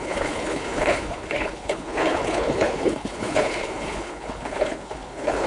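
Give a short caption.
A lathe scroll chuck being tightened with a T-handled chuck key: a series of short grinding, rattling turns of the key.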